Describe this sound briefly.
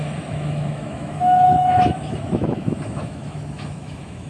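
WAG7 electric locomotive hauling five empty BCNA covered wagons passes by, its motors humming steadily and growing louder as it nears.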